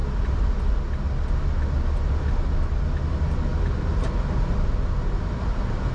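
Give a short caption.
Car driving, with a steady low road and engine rumble.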